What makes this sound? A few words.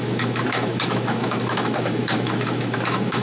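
keyboard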